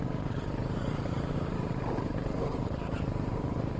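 Royal Enfield motorcycle engine pulling steadily up a steep off-road climb, loud and even throughout.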